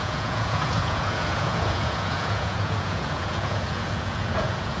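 Diesel engine of a semi log truck under heavy load as it drags a weight-transfer pulling sled, a steady low drone.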